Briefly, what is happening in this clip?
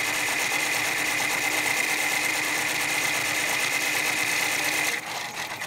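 Brother PR1000e 10-needle embroidery machine running, stitching out appliqué lettering.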